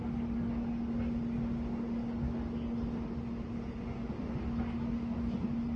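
Inside the carriage of the Soekarno-Hatta airport rail link train running at speed: a steady rumble of the wheels and running gear, with a constant low hum over it that dips briefly about three and a half seconds in.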